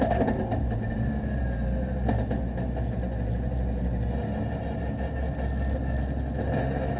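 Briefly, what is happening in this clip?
Porsche GT3 R racing car's flat-six engine heard from inside the cockpit.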